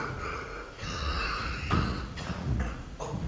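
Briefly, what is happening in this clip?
A man's wordless vocal sounds, heavy breaths and huffs, with a few light knocks.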